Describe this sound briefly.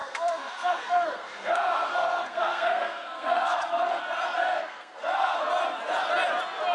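A large crowd of men chanting and shouting together, loud and continuous.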